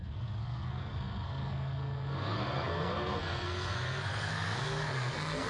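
Drag race car engines running and revving, the pitch rising and falling several times, with a rushing noise that grows from about two seconds in.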